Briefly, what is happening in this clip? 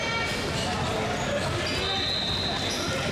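Basketball dribbling and bouncing on a hardwood gym floor during play, with players' voices calling out, all echoing in a large hall.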